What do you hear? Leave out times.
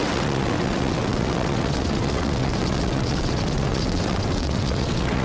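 Motorboats running at speed over choppy water: loud rushing wind on the microphone, water spray and outboard engine noise blended into one dense roar.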